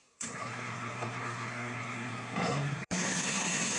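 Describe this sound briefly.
Wood lathe spinning a walnut burl blank while a hand-held turning tool cuts it, a rough, uneven cutting noise.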